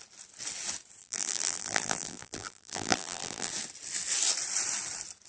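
Paper shopping bag crinkling and rustling as a hand rummages inside it, in irregular bouts with brief pauses.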